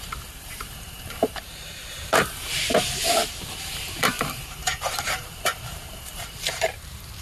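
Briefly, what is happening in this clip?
Knife chopping spring onions: irregular sharp knocks, a few of them louder than the rest.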